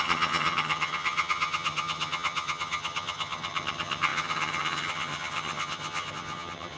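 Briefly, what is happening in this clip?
Scroll saw running, its blade chattering rapidly up and down as it cuts a circle through a thick wooden block.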